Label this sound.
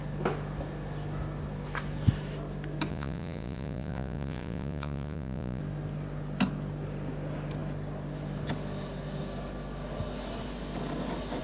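cabin air filter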